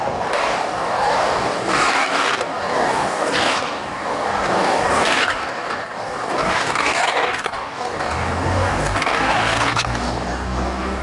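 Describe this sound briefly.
Skateboard riding in a concrete bowl: Independent trucks grinding the bowl's lip and the wheels rolling and carving over the concrete, with a steady rolling rush and sharp clacks and landings of the board several times.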